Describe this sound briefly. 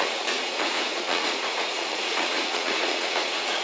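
A long JR Freight container train rolling past at speed behind an EF210 electric locomotive. Its wagons' steel wheels make a steady, loud rolling noise on the rails, with a regular clickety-clack as they cross rail joints.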